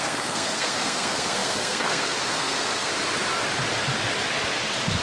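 Steady rushing of a shallow mountain stream, with one sharp click about two seconds in and a few low bumps near the end.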